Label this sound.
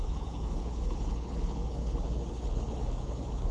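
background rumble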